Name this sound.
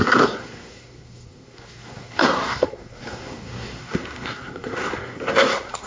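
beads pouring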